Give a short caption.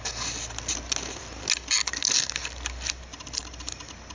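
Pet rats moving about on a duvet.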